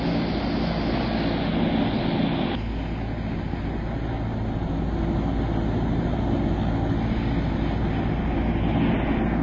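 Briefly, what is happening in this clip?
The Ford Tri-Motor's three radial engines and propellers drone steadily in cruise flight, heard from inside the cabin under a loud rush of air.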